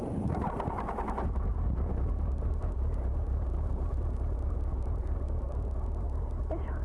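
Motorcycle engine running at low speed, a steady low rumble.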